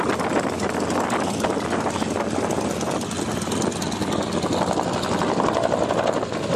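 Bell UH-1 'Huey' helicopter in flight, its two-blade main rotor beating the air with a steady, loud sound.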